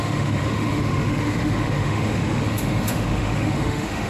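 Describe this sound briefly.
Rubber extrusion production line running: a steady mechanical hum from the extruder and its drive, with a few faint, irregular sharp ticks.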